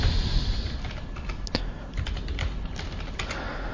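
Computer keyboard being typed on: a scattered, irregular run of faint keystrokes as a password is entered at a terminal prompt.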